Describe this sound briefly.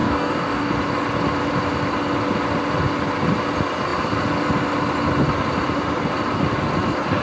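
Sur-Ron X electric dirt bike's motor and drivetrain whining steadily at a constant cruising speed, with wind rumbling heavily on the microphone.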